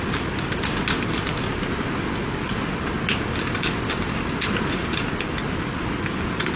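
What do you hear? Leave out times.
Scattered small, sharp clicks and taps from the black FR4 fibreglass cage plates and their screws and nylon fixings being handled and fitted by hand.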